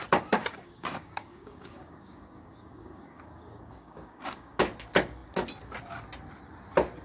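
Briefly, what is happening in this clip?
Repeated sharp knocks of hand tools at building work.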